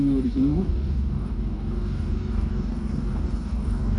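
Car engine running steadily at low speed, heard inside the cabin as a constant low hum and rumble; a man's voice is heard briefly at the start.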